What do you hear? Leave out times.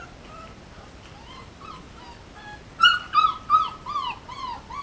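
Young puppies whimpering and crying. Faint whimpers come first.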